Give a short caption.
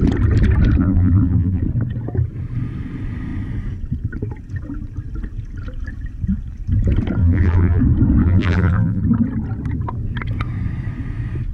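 A scuba diver breathing through a regulator underwater.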